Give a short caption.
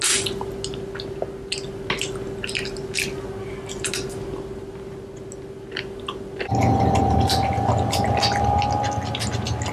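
Close-miked chewing and biting of pizza: irregular wet mouth clicks, smacks and squishes. A faint steady hum runs underneath.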